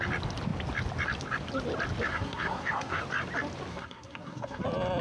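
Ducks quacking, short calls coming about two or three a second, with a longer, lower call near the end.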